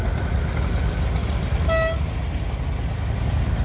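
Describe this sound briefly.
Antique tractor engines, including two-cylinder John Deeres, running as the tractors drive past.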